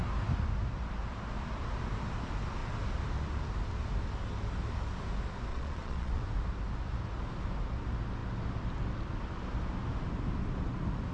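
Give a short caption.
Steady outdoor noise: wind rumbling on the camera microphone mixed with the hum of road traffic.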